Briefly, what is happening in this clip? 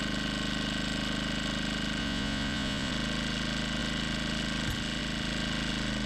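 Firman W2000i inverter generator running steadily.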